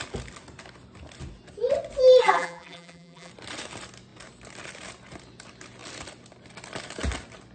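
Thin plastic bag of brownie mix crinkling as it is handled and cut open with scissors, with a short gliding vocal sound about one and a half to two and a half seconds in and a dull thump near the end.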